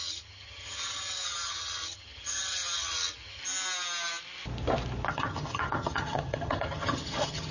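Small pen-style rotary tool running in four short bursts, its whine wavering as the bit grinds a notch into the plastic lamp cover. Then a rapid run of plastic clicks and scrapes as the lamp parts are handled.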